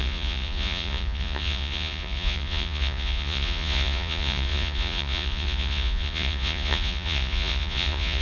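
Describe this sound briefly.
Wind buffeting on a helmet-mounted camera mixed with a Suzuki V-Strom 650 XT's V-twin engine running as the motorcycle is ridden along a road.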